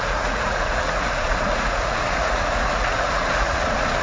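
Many fountain jets splashing down into a pool, a steady rushing of water.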